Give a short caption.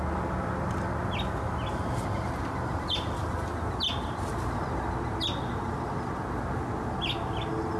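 Birds chirping.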